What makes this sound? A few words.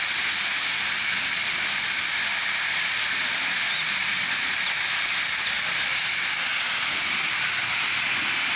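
gas fire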